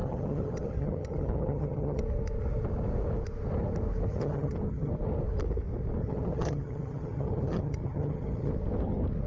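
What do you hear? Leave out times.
Wind buffeting the microphone of a bike-mounted camera while cycling, over rumble from the tyres on the path. A steady hum runs underneath, and scattered clicks and knocks come from bumps in the path.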